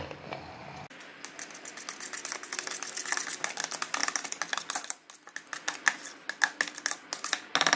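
A plastic lid clicks onto a plastic jug, then a utensil taps and scrapes against a plastic bowl while stirring sauce: a fast run of light clicks that is densest near the end.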